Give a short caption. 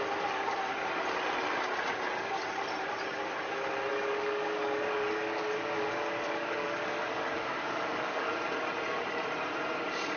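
Tractor engine running as the tractor drives along, heard from inside the cab, its pitch drifting slowly up and down.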